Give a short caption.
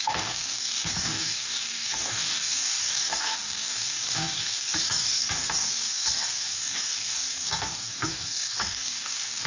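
Pork belly pieces and melted cheese sizzling in their own fat in a frying pan, with a spatula stirring and turning them, giving scattered clicks and scrapes against the pan over a steady sizzle.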